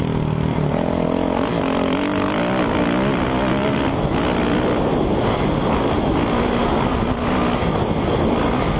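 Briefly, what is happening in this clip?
Kawasaki KX450F single-cylinder four-stroke motocross engine under way, its pitch rising and falling again and again as the throttle is worked, heard from a helmet-mounted camera. A few short knocks come through as the bike rides over rough ground.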